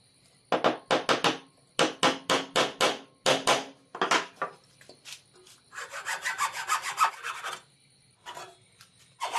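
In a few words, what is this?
hacksaw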